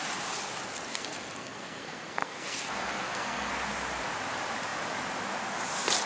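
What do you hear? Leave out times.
Steady outdoor wind hiss with faint rustling of bramble leaves and a few brief taps and clicks as blackberries are picked by hand.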